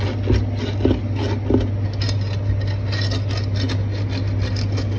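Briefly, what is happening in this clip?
Silicone pastry brush scraping and tapping across the nonstick grid plates of an electric waffle maker, over a steady low electrical hum.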